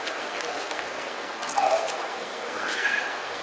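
Congregation leafing through Bibles: faint paper rustling and small ticks over steady room noise. Two brief, faint voice-like sounds come about one and a half and two and a half seconds in, the first the loudest moment.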